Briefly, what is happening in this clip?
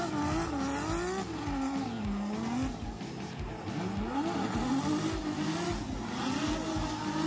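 BMW E92 drift car's engine revving hard through a drift, its pitch swinging up and down with the throttle, over the squeal of sliding tyres.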